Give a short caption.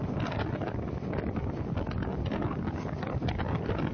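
DEMU passenger train running at speed, heard from inside the coach by an open window: a steady rumble and rattle of wheels on the rails.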